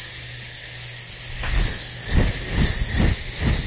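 A steady, drawn-out 'sss' hiss made with the mouth close to the microphone, then a run of six short, sharp 'ts' puffs, about two a second, each one popping the microphone with a low thump.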